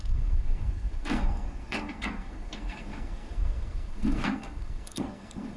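Scattered knocks and scrapes of sheet metal as a stripped microwave oven's steel casing is gripped and worked on, about six separate short sounds over a low rumble.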